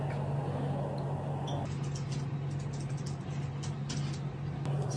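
Steady low hum of a room air conditioner, with the hiss above it thinning about two seconds in and a few faint light taps.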